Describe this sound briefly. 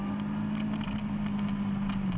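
2005 Kawasaki Ninja ZX-10R's inline-four engine through a DanMoto racing exhaust, running hard on track, its note rising and falling slowly with the throttle.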